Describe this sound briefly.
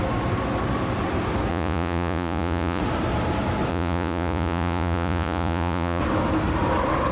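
Metro-Cammell electric multiple unit pulling away and running through the tunnel, heard from inside the car.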